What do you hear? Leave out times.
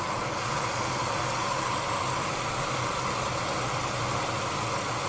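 A kitchen faucet's spray is running into a stainless steel sink that is filling with soapy water, making a steady rushing hiss.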